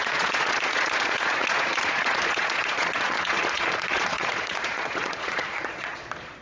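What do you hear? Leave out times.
Audience applause: dense clapping.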